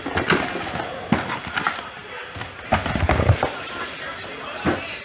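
Plastic shrink-wrap crinkling in the hand and foil trading-card packs set down on a cloth-covered table: a scattering of sharp clicks and short rustles.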